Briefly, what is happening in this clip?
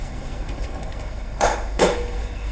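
Household handling sounds.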